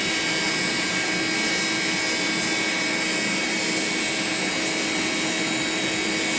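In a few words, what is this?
air blower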